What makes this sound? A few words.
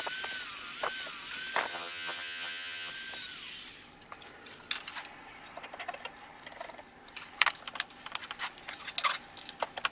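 file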